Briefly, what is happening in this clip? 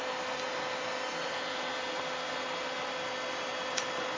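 Mini lathe running steadily.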